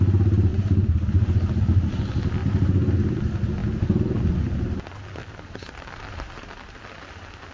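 A motor vehicle's engine running close by, a loud low pulsing rumble that stops abruptly about four and a half seconds in. Quieter rain and water hiss with a few clicks remains.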